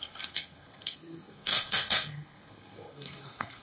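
Light clicks and clinks of kitchenware as dried cloves are tipped into a pot of boiling zobo, with a quick cluster of sharper clicks a little before halfway.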